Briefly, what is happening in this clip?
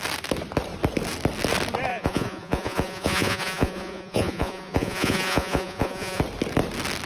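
Aerial fireworks bursting overhead in a rapid, continuous barrage.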